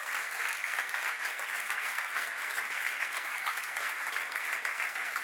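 Crowd of spectators applauding, a steady dense clapping that keeps up without a break.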